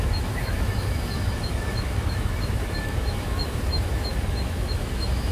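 Distant F-4 Phantom jet engines: a low, steady rumble. A high, regular pip repeats about three times a second over it.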